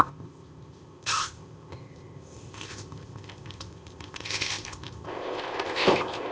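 A small refrigerator's door and freezer flap open with a couple of clicks and a short scrape. A plastic packet of frozen smoked sausages then crinkles as it is handled. Near the end there is a sharp knock as the pack meets a cooking pot, over a steady hum.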